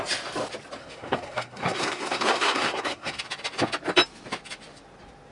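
A small spoon stirring a yeast starter in a glass, with repeated clinks and scraping against the glass and scattered light taps, busiest in the middle and sharpest click just before the end.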